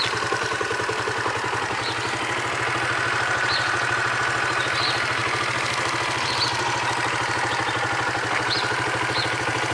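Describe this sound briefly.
Hyosung Cruise II 125's oil-cooled single-cylinder four-stroke engine idling steadily with an even beat.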